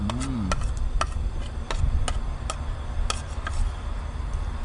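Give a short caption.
A spoon clinking and scraping against a plate in irregular sharp ticks as the last spoonfuls of fried rice are eaten, over a low rumble.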